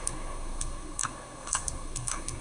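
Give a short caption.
Sharp clicks of a computer mouse and keyboard.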